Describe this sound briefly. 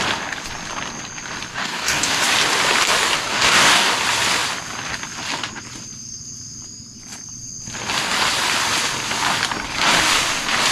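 Large blue plastic tarp rustling in repeated swells as it is dragged and unfolded across sandy ground.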